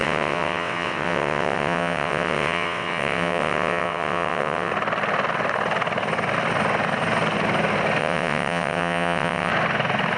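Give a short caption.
Helicopter hovering, its rotor and turbine running with a steady, unbroken noise.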